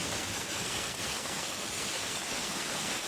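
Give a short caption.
Heavy shower of small hail mixed with rain, a dense, steady hiss made of countless tiny pellet impacts on leaves and ground.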